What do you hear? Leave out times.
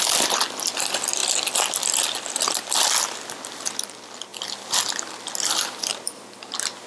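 Plastic bag of polyester fiberfill crinkling and rustling as hands pull out and tear off small tufts of stuffing, in irregular bursts with short pauses.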